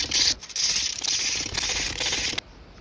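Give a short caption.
Hand-sanding the steel blade of an antique drawknife with an abrasive pad.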